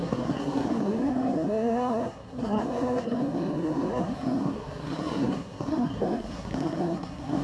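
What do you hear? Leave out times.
Enduro dirt bike engine heard on board as it is ridden along a trail, its note rising and falling constantly with the throttle.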